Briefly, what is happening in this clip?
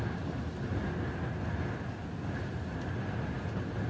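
Strong gale wind blowing across the microphone: a steady, rough low rumble of buffeting with a hiss over it, the wind of a storm whipping up whitecaps on the harbour water.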